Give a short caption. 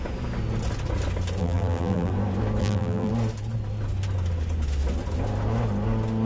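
Peugeot 205 GTi6 rally car's four-cylinder engine heard from inside the cabin, driven hard: the pitch climbs through each gear and drops at each change or lift, over and over.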